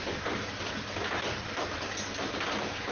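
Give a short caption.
Grout piping bag being squeezed and handled as joint mortar is pressed out.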